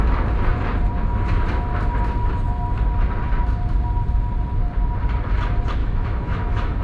淡水區, New Taipei City - Bicycle
Riding bikes on the wooden floor, MRT trains
Please turn up the volume a little. Binaural recordings, Sony PCM D100+ Soundman OKM II
Danshui District, 竿蓁林, 5 April 2014